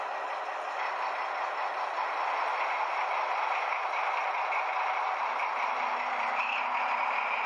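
Sound decoder of a Piko H0 V 211 model diesel locomotive playing its diesel engine sound through the model's small speaker, with the model running along the track. It gets a little louder about two seconds in, and a steady high whine comes up near the end.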